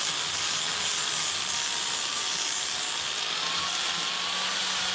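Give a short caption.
Corded angle grinder with a flap sanding disc grinding the top of a pressure-treated wooden dock piling: a steady, high-pitched grinding hiss.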